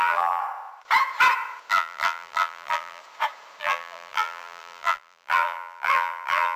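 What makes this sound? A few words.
dog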